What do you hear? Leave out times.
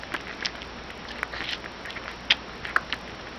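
Newborn puppy suckling milk from a baby bottle.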